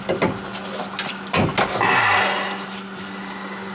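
Copper pipe and fittings being handled while a slip coupling is worked onto the pipe: a few light clicks, a sharp metal knock about one and a half seconds in, then a rubbing scrape that fades over about a second. A faint steady hum sits underneath.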